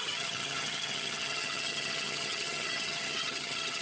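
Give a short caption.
Power drill running in reverse with the cutting end of a double-ended screw extractor bit pressed into a stripped hinge screw head, drilling out a starter hole for the extractor.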